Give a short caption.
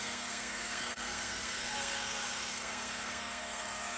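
Handheld electric belt sharpener running steadily, its 220-grit abrasive belt making light passes along a steel axe edge to sharpen it.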